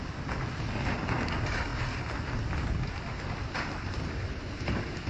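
Dense rush of wind and water spray on the deck of a pole-and-line fishing boat over a low engine rumble, with scattered short knocks as fish are jerked aboard.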